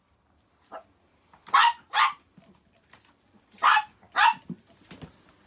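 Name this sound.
dog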